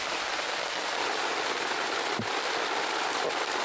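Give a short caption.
A quiet forest with a few faint clicks.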